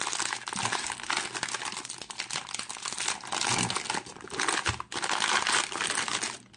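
Foil wrapper of a Bowman Draft baseball-card pack crinkling on and off as it is handled, quieter near the end.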